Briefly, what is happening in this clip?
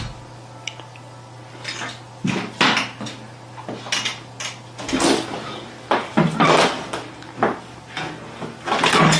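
A tiger cub wrestling with an office chair: repeated irregular knocks and clattering as the chair's base and casters bang about on a hard floor.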